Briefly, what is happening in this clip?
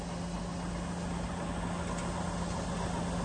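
Diesel engines of heavy earthmoving machinery running steadily, with a few sharp knocks.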